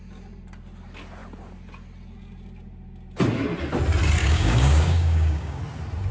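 International 826 tractor engine started cold in deep frost, after a night on a 2500-watt block heater. A low steady hum comes first. About halfway through the engine catches abruptly and runs loud and uneven for a couple of seconds, then settles into a steady idle.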